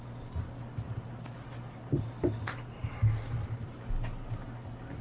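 Playing cards being handled and laid down on a cloth playmat: a few scattered light clicks and taps, over a steady low hum.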